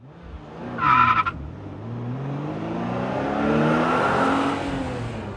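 A brief high squeal about a second in, then an engine whose pitch rises and falls as it swells and fades away, like a car driving past.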